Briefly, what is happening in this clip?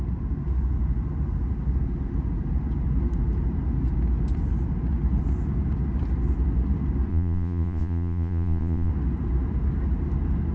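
Steady low rumble inside the cabin of a Boeing 737-800 airliner, from its engines and the airframe.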